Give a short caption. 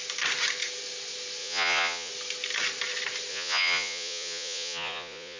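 Ice cubes being worked out of a plastic ice-cube tray and dropped into cut-crystal tumblers: a run of sharp clinks and rattles of ice on glass.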